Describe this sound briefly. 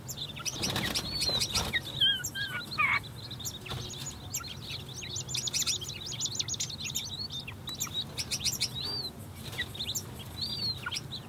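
Four-day-old king quail chicks peeping: a steady run of short, high peeps, each rising and falling in pitch.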